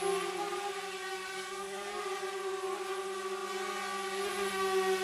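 Multirotor drone's motors and propellers running in steady flight, a constant buzzing whine with several overtones over a rushing hiss.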